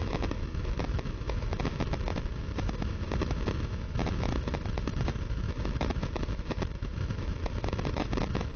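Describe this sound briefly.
Heavily distorted, crackling wind and road noise on a camera mounted under a moving 4x4 truck, loud and steady throughout.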